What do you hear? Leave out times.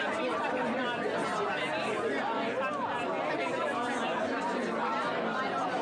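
Many people talking at once, a steady hubbub of overlapping conversations as an audience mingles and introduces themselves.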